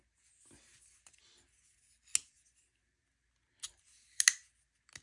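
Titanium folding knife worked open and closed by hand: faint scraping of the blade swinging on its pivot and a few sharp metallic clicks, the loudest about four and a half seconds in. The action is dry from the factory and needs grease.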